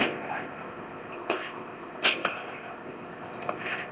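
A utensil clinking against the side of a stainless steel cooking pot while spaghetti is stirred in the water: a few sharp, separate metallic knocks, two of them close together about two seconds in.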